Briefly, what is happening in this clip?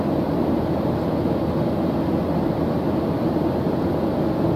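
Jet airliner cabin noise in cruise: a steady low drone of engine and rushing air heard from inside the cabin, with a faint constant hum under it and no change in level.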